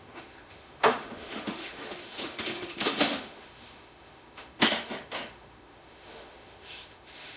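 A few sharp knocks and clatters of kitchen things being picked up and set down. The loudest come about a second in and just before five seconds, with a busier stretch of rattling around three seconds.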